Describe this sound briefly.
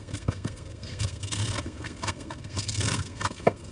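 Small fixed-blade neck knife cutting through a run of test materials on a wooden board: thick saddle leather, rubber gasket, water tubing and denim. It makes irregular short slicing and snipping cuts with sharp clicks as the blade pops through and taps the board.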